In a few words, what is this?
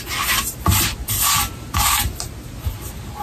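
pencil eraser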